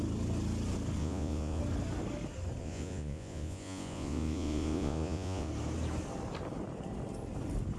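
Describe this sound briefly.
Motorcycle engine running while riding over a rough dirt track, its note rising and falling with the throttle over a steady rush of noise.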